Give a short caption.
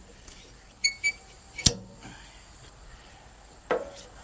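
Scattered metal clicks, knocks and scraping as the log clamp and log stops of a Woodland Mills HM126 sawmill are worked by hand to hold the log.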